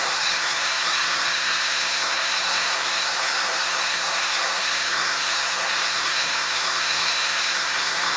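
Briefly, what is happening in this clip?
Quanum Follow Me quadcopter's motors and propellers running in flight: a loud, steady whine of several tones at once, picked up by the camera on board.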